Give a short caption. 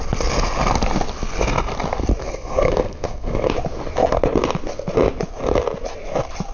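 Crushed ice being bitten and chewed: a dense run of sharp, crackling crunches.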